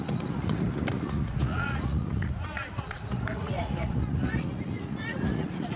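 Wind buffeting a camcorder microphone in a steady low rumble, with indistinct voices of players and spectators calling in the background.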